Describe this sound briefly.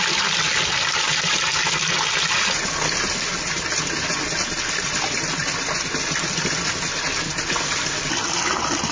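Water pouring from a spout and splashing steadily into a stone trough.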